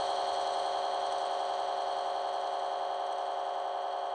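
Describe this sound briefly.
A sustained, processed sound-design drone of many steady tones held together, slowly fading out.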